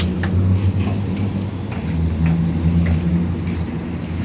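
Street traffic: a motor vehicle engine running with a steady low hum, with light clicks over it.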